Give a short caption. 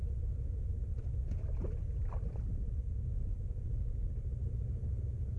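Loud, steady low rumble of wind buffeting the microphone, with a few faint brief ticks.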